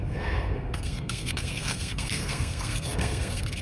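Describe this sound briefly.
Pencil drawing through fine white sand in a paper plate: a soft, grainy scratching and rubbing as the eraser end ploughs lines, with clusters of short ticks in places.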